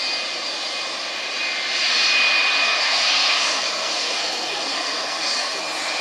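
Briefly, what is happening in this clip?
Jet2 Boeing 757 jet engines running as the airliner rolls along the runway: a steady roar with a high whine.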